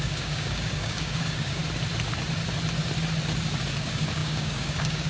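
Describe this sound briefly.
Steady rain falling, with a few sharp taps now and then.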